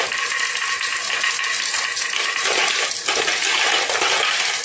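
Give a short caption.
Glass marbles rolling and clattering down a wooden marble-run slope and dropping into a plastic toy fishing game.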